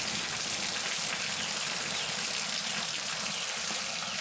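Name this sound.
rain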